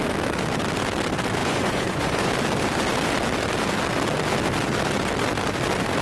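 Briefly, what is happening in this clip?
Steady rush of wind over the microphone, with tyre and road noise from a car driving at speed, heard at an open side window.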